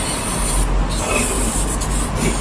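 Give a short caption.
Charcoal stick scratching across drawing paper in long runs of rapid shading strokes.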